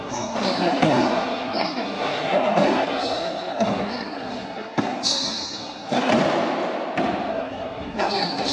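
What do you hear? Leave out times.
Racquetball rally in an enclosed court: the ball cracking off racquets and walls many times, each hit echoing round the court, with short high squeaks of shoes on the wooden floor between hits.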